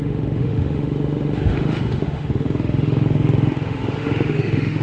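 An engine running steadily at idle with a fast, even chugging, and a brief clatter about two seconds in.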